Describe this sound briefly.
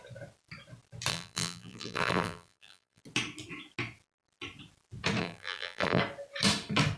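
Plastic K'nex rods and connectors clicking and rattling against one another as pieces are snapped together and handled, in uneven clusters of small clicks and knocks.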